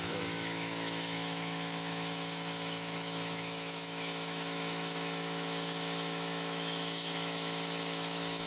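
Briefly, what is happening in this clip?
Pressure washer running and spraying a foamed air-conditioner condenser coil: a steady motor-and-pump hum under a hiss of spray.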